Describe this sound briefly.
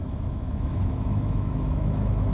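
Steady low engine and road rumble heard from inside a moving bus.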